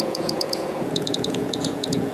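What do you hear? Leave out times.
Smartphone on-screen keyboard clicking as a text message is typed: quick runs of short, high ticks, one per key press, with brief pauses between words.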